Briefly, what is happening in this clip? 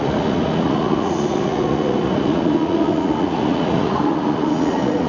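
Tohoku Shinkansen train moving along the station platform, a loud steady rumble and rush of running gear throughout.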